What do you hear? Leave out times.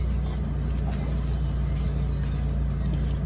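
A steady low hum, with faint scattered ticks and scuffles from Shih Tzu puppies playing on a plastic tray.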